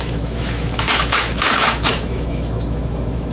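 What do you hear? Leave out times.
Cardboard record mailer being torn open by its tear strip, with the box flaps handled.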